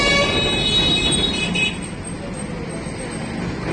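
A high-pitched vehicle horn sounds steadily for about two seconds, then stops, leaving a steady low background rumble.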